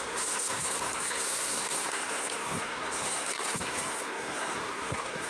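Paper notebook being handled: pages rustling, with a few light knocks and clicks as it is lifted and moved, the sharpest just before three and a half seconds in. After that only a steady faint hiss remains.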